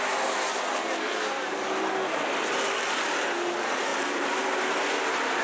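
Dirt-track race trucks running hard around the oval, a steady dense engine noise whose pitch wavers up and down as the pack laps.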